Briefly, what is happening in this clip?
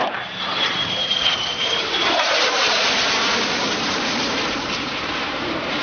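Jet noise from the F-35A Lightning II's single Pratt & Whitney F135 turbofan as the fighter flies overhead.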